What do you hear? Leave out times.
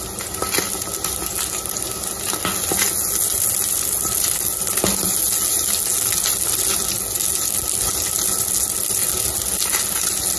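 Salmon fillet frying in oil in a cast-iron skillet.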